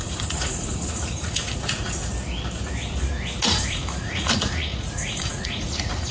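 Light, scattered clicks and taps of metal and plastic parts being handled as nuts are hand-threaded onto a generator's air box, with one sharper click about three and a half seconds in. A bird chirps repeatedly in the background through the second half.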